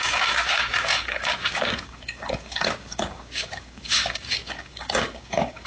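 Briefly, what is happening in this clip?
Dog eating from a bowl: irregular crunching and chewing, with clinks of the bowl.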